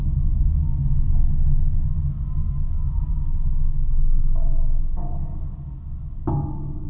Vasaknos, Lithuania, metallic stage
some kind of summer concert state on a water. geophone on the construction